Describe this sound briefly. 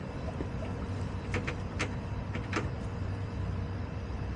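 Chickens pecking and scratching in wood-chip litter, a few sharp clicks over a steady low rumble.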